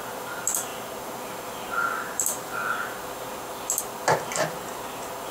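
Computer mouse clicking: about six short, scattered clicks, the loudest about four seconds in, over faint room noise.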